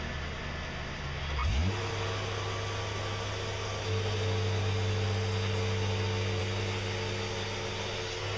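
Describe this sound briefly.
Wood-Mizer LT40 portable band sawmill's engine idling.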